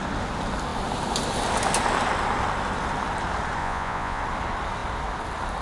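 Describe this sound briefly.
Road traffic.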